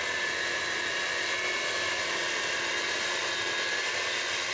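Tarot X6 hexacopter with 18-inch propellers in flight, its motors and props giving a steady drone with a faint high whine that wavers slightly in pitch.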